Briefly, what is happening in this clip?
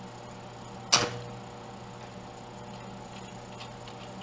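Metal being handled at a workbench.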